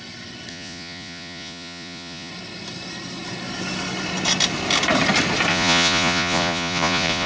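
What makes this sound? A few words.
tractor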